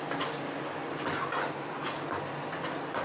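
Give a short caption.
Steel spatula scraping and clacking against a stainless steel kadai as a thick masala paste is stirred.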